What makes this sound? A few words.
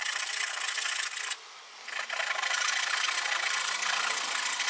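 power tool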